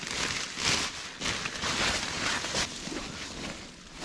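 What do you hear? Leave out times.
Continuous rustling and crinkling of sleeping bags, an emergency blanket and pine boughs as someone shifts about on an inflatable sleeping pad.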